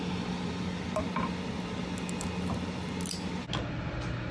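A few light clicks and scrapes of a utensil against a bowl of tuna-and-potato fishcake mixture, over a steady low hum that drops lower about three and a half seconds in.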